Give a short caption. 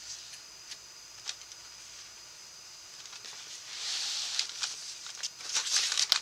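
Paper and cardstock rustling and sliding as the pages of a handmade scrapbook folio are handled and a card is pulled out.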